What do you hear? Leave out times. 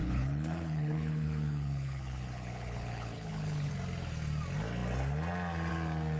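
Off-road 4x4's engine climbing a steep dirt bank, revving up and down again and again as the driver works the throttle.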